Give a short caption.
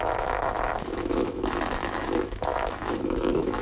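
A man urinating into a papakha (fur hat).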